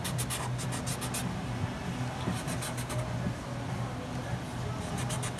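Felt-tip marker writing on cardboard: faint scratchy strokes in quick short runs, one at the start, another around two and a half seconds in and a third near the end.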